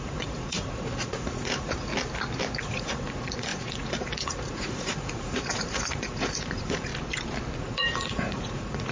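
Close-miked chewing of kimchi and rice: a run of small, irregular crunches and wet mouth clicks. About seven and a half seconds in, a short ringing clink of a spoon against the ceramic rice bowl.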